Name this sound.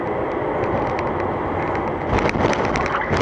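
car crash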